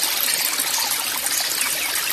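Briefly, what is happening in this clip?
Small waterfall trickling and splashing steadily down mossy rocks into a shallow pool, an even rushing with no changes.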